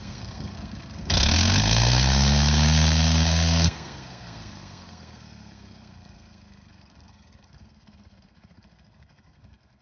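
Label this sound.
rotary aircraft engine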